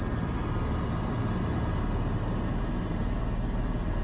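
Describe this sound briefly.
Airbus H130 helicopter's turbine engine and rotor running steadily, heard from inside the cabin: a continuous deep rumble with a thin turbine whine over it.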